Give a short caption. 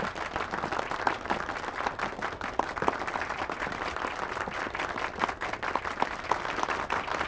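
A small group of people applauding.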